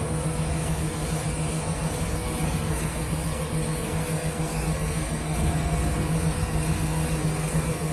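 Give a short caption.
Multi-blade sawmill machine running steadily on its rail track, a continuous motor hum and machine noise.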